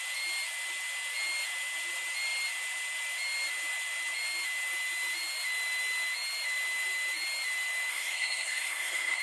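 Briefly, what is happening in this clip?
Security fog generator discharging a jet of fog with a loud, steady hiss that grows slightly louder.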